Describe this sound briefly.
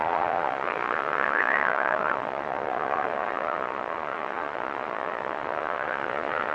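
Storm wind blowing hard in gusts.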